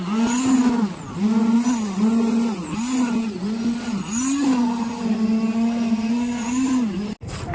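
Concrete needle vibrator running in wet slab concrete: a high, steady hum whose pitch dips and recovers over and over, about twice a second, as the poker works the concrete. It cuts off suddenly near the end, and faint scraping follows.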